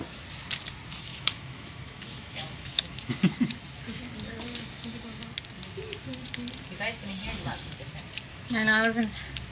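Scissors snipping and small dressing pieces being handled, giving a few light, sharp clicks and rustles, with quiet voices murmuring in the background and a short spoken sound near the end.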